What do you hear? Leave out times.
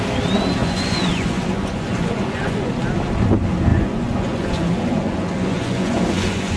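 Boat engine running steadily over rushing water, with gusts of wind buffeting the microphone.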